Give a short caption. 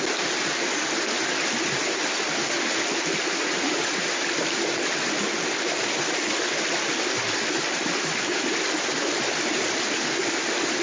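A river running.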